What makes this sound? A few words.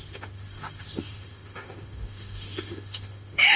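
rooster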